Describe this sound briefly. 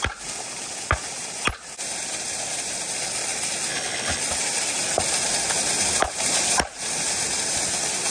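Club hammer striking a stone nodule resting on sand: about twenty sharp blows, often in quick pairs with pauses between, to split it open for the ammonite inside. A steady rush of running water sounds behind the blows.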